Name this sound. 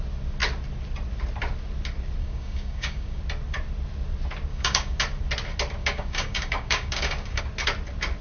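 bicycle repair tool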